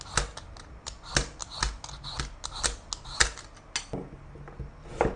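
Y-peeler scraping the skin off a purple sweet potato: short sharp strokes, about two a second, with a brief pause near the end.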